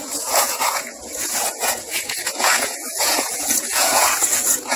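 Footsteps crunching through dry fallen leaves on a forest path, a rustling crunch with each step.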